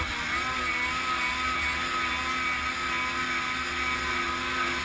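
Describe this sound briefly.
Polaris Fusion 600 two-stroke snowmobile running at speed.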